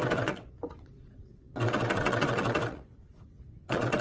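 Baby Lock cover stitch machine stitching a seam on stretch fabric in short stop-start bursts. It runs briefly at the start, stops, runs for about a second in the middle, stops again, and starts up once more near the end.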